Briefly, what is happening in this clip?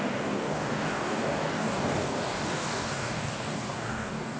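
Diesel milk tanker truck and trailer climbing a steep hill road under load.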